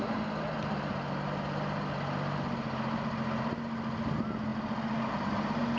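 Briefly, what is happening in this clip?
Unimog truck's engine running steadily at low revs as the truck creeps through a muddy water crossing toward a stuck off-roader.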